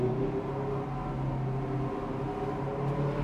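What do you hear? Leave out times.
Ferrari F430's 4.3-litre V8 with a straight-pipe exhaust, heard from inside the cabin while driving. It runs at low revs with small rises and dips in pitch.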